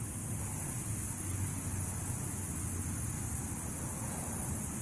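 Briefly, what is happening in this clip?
Steady outdoor background noise: a constant high hiss over a low rumble, with no distinct calls or events.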